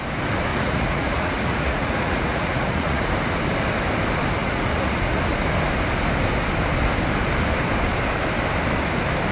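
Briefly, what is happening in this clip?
Kivach waterfall and its rapids: a loud, steady rush of white water tumbling over rock.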